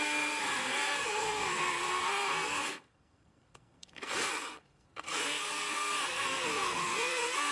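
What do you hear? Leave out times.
Husqvarna 120i battery-powered chainsaw cutting into a tree trunk.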